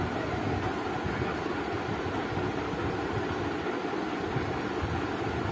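Steady background noise: an even hiss with a low rumble underneath, unchanging and with no distinct knocks or tones.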